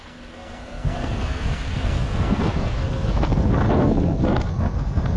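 Wind buffeting the microphone, a low rumble that picks up about a second in and carries on in uneven gusts.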